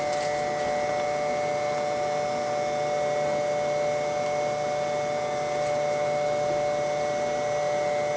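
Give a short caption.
A steady hum made of several constant tones over an even rushing noise, like a pump or blower running without change.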